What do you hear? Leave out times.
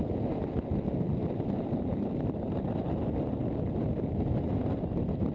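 Honda CRF250L single-cylinder motorcycle being ridden hard, its engine running under heavy wind roar on a helmet-mounted camera.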